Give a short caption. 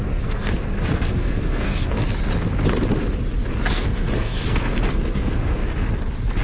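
Wind buffeting an action camera's microphone during a fast mountain-bike descent on a dirt trail, a steady low rumble, with the hardtail bike rattling and clicking over bumps.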